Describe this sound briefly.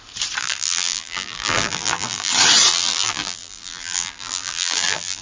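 Old book paper being torn by hand in a few rips.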